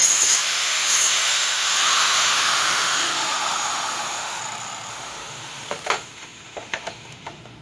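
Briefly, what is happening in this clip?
Handheld angle grinder running and grinding down a small chrome trim piece held against it, a steady rough grinding noise with a high whine.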